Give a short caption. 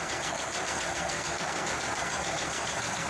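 Engine of a concrete paving machine running steadily with a rapid, even pulse while it spreads and levels fresh pavement concrete.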